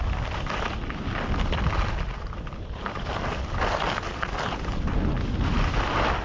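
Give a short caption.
Wind buffeting a GoPro Hero11's microphone as a skier goes downhill at about 25–30 km/h, with a deep rumble under the hiss of skis sliding and scraping over snow.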